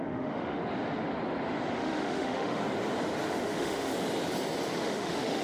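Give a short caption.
New York City subway train running past the platform on the next track.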